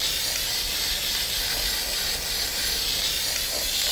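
PME pearl luster aerosol spray can hissing steadily in one long continuous spray, starting abruptly.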